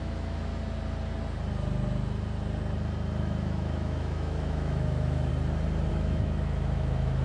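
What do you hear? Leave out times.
Kanga mini loader's engine running steadily as the machine is driven, with a thin steady whine over the engine note.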